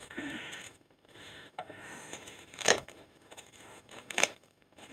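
Clear plastic packaging bag crinkling as it is handled, with two sharp clicks about three and four and a half seconds in.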